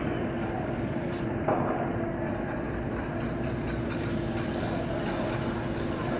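Steady hum and background noise of an airport terminal gate area, with one steady tone held throughout. A short knock sounds about one and a half seconds in, and the sound cuts off suddenly near the end.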